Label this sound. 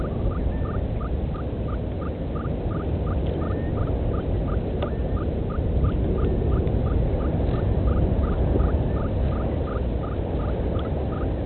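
animal call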